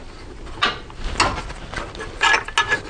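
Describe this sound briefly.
Irregular clicks and metallic taps of hand tools and metal parts being handled as the spark plug wire guide brackets are fitted and bolted to the engine block, some coming in quick little clusters.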